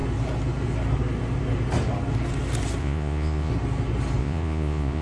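A steady low hum with a couple of faint clicks about two and three seconds in.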